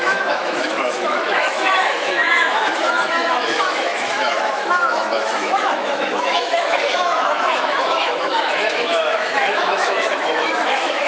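Many people chattering at once indoors: overlapping conversation with no single voice standing out.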